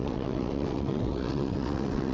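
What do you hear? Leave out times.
Loud, steady wind buffeting the microphone over surf breaking on a beach.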